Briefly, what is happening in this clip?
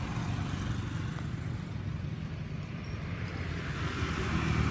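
Passing motor vehicle traffic.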